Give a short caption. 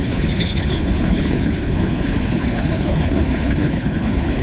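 Freight train cars rolling past at a steady level, wheels running over the rails, with no locomotive engine prominent.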